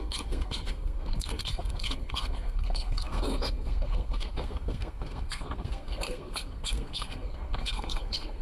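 Close-miked chewing of meat-filled dumplings, with many irregular wet mouth clicks and smacks, over a low steady hum.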